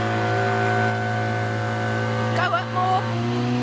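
Outboard motor on a small boat running steadily at speed under load while towing an inflatable ringo, a constant hum at an unchanging pitch. A person's voice calls out briefly over it a little after halfway.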